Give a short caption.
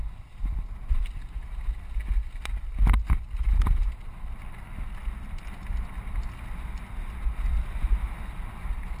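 Mountain bike ridden over a rocky gravel track, heard from a helmet-mounted camera.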